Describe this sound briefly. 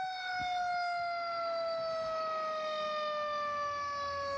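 Fire apparatus siren on a hazmat response truck, rising in pitch.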